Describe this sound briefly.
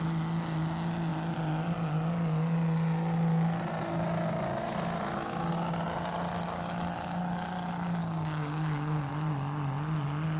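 Dodge Ram pickup's Cummins turbo-diesel running flat out under load while pulling a weight sled, a steady high-revving drone.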